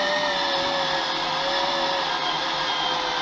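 Fanttik NEX L1 Pro cordless electric screwdriver driving a long screw into a wooden block: a steady motor whine whose pitch falls slowly as the screw goes deeper and the load rises.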